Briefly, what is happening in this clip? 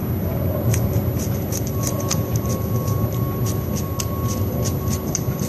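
Scissors snipping a plastic drinking straw lengthwise into thin strips: many small, faint snips in quick irregular runs.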